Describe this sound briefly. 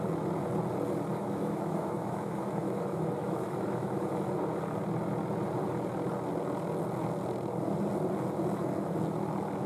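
Hughes 500E (MD369E) helicopter hovering close by: the steady, loud running of its turbine engine and main and tail rotors, holding an even pitch throughout.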